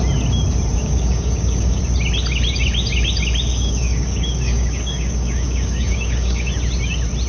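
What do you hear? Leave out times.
Dawn chorus of insects by the river: a steady high buzz.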